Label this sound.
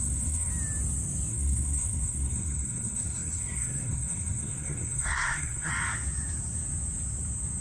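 crow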